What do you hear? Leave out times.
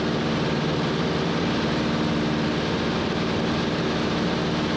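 Cessna 140's piston engine and propeller droning steadily in flight, an even hum with no change in pitch or level.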